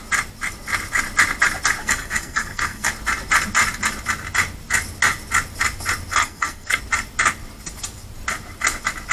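Hand-turned pepper mill grinding peppercorns: a steady run of quick grinding clicks, about three or four a second, with a short pause near the end before it starts again.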